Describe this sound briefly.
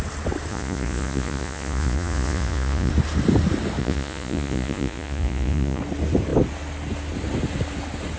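Wind gusting on the microphone on the open deck of a lake passenger ship under way.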